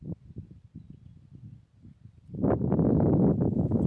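Wind buffeting a phone's microphone outdoors: faint, irregular rumble at first, turning much louder and denser about two and a half seconds in.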